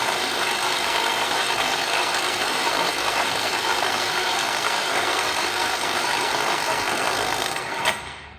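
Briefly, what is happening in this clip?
Kielder KWT-002 18V cordless brushless impact wrench running against a torque tester, its hammer mechanism impacting in a steady, dense rattle.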